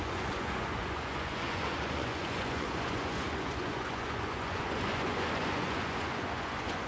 坡頭村, Xinfeng Township - Waves
at the seaside, Waves, High tide time
Zoom H2n MS+XY
Hsinchu County, Taiwan, 21 September 2017, 10:46